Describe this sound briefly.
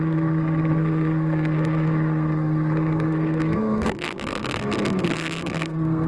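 A 1997 Dodge Ram's 5.9 Cummins inline-six turbodiesel running as the truck drives slowly, heard from inside the cab.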